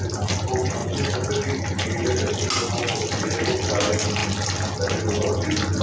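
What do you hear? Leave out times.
Okra and onions simmering and crackling in a watery gravy in a kadhai, stirred with a metal spatula; the spatula scrapes and clinks against the pan.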